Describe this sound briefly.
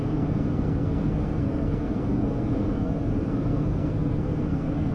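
Steady in-flight cockpit noise of a Hawker 800XP business jet on approach: an even rush of air with a low steady hum underneath.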